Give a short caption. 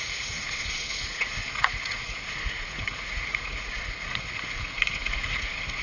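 Mountain bike riding down a dry dirt singletrack: a steady rumble and rattle of the tyres and bike over the trail.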